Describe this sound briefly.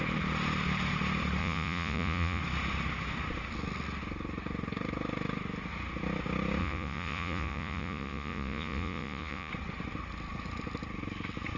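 Dirt bike engine running and revving up and down while riding a rough trail, heard from a camera mounted on the bike, with rattling and scraping.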